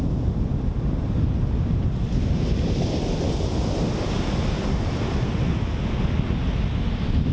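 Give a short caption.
Ocean waves breaking and washing up a beach, with heavy wind buffeting the microphone.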